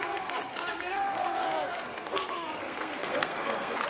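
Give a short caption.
Football crowd celebrating a goal: many fans cheering and yelling at once.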